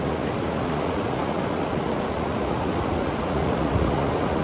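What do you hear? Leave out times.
Ocean surf: waves breaking and washing up the shore as a continuous rushing that swells and eases slowly.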